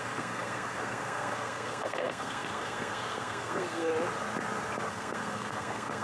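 Handling noise: a brief rattle of sharp clicks about two seconds in, then a few single light clicks, over a steady hiss and faint low voices.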